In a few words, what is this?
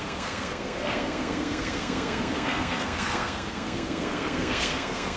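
wind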